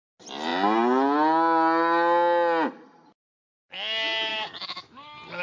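A cow mooing once in a single long call of about two and a half seconds, rising in pitch at the start and then held. After a pause, sheep bleat in two shorter calls near the end.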